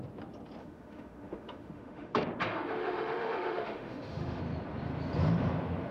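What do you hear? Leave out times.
Knocks and clatter of doors and gear as a crew climbs into a military off-road vehicle's cab.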